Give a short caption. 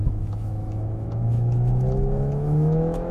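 VW Golf R Mk8's turbocharged 2.0-litre four-cylinder pulling the car up to speed, heard from inside the cabin. The engine note rises slowly as the car gathers speed.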